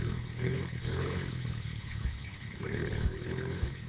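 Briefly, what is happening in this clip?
Small 50cc youth ATV engine running on board at changing revs, its pitch rising and falling as it rides along a bumpy dirt trail. Frequent short knocks and rattles come from the quad jolting over the ground.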